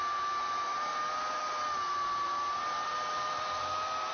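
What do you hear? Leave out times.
Titan TTL758CHN 2000 W corded electric chainsaw running at full speed as it cuts through a log, with a steady high motor whine.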